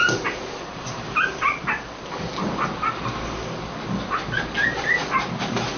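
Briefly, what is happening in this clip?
Three-week-old Cairn terrier puppies squeaking and whimpering.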